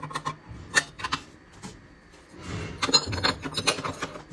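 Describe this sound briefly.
Steel clutch drum and gear parts of an automatic transmission clinking and scraping as they are worked by hand into the aluminium case: irregular sharp metal clicks.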